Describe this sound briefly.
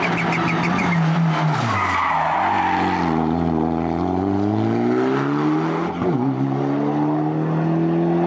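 Mitsubishi Lancer Evolution X rally car's turbocharged four-cylinder engine at full stage pace.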